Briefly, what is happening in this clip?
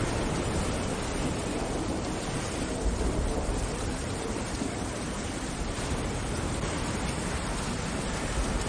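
Steady heavy rain, with low rumbles of thunder coming and going underneath several times.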